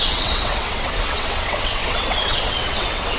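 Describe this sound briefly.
Small birds chirping in short, high calls scattered throughout, over a steady background hiss.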